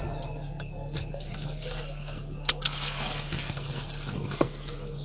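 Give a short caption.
Car cabin noise: a steady engine and road hum while the car rolls up to a railroad crossing, with faint sharp ticks from the crossing's warning bells ringing as the gates come down.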